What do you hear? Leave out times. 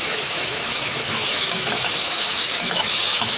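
Okra, garlic, onion and tomato sizzling in hot oil in a pan as they are stirred with a metal spatula; a steady frying hiss.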